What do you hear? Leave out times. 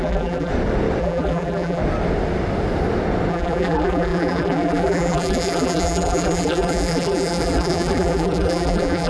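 Seoul Metro Line 1 subway train running between stations, heard from inside the carriage: a steady rumble of wheels and running noise that slowly grows louder.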